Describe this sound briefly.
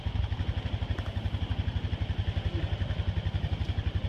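An engine idling steadily with a rapid, even low pulsing.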